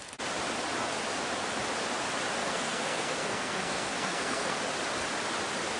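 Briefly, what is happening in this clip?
Light rustling and crunching of footsteps through forest undergrowth.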